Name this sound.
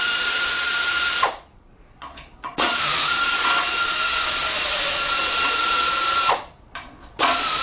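power tool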